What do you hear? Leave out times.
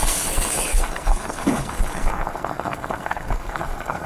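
Masala fish curry bubbling and sizzling in a steel pan, with a spoon stirring it and clicking and scraping against the pan now and then.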